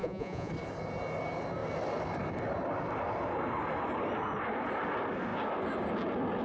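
Fighter jet's engine noise during an air display: a loud, steady roar.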